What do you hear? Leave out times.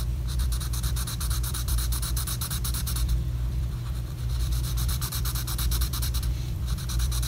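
Black felt-tip marker scratching back and forth on paper in rapid, even shading strokes, with a few brief pauses where the pen lifts.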